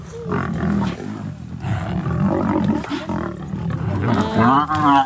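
Lions growling and roaring while attacking a Cape buffalo, with a higher wavering call about four and a half seconds in. The sound cuts off abruptly just before the end.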